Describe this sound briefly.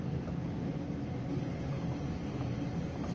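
Handling of a boxed Funko Pop figure, a cardboard box with a plastic window.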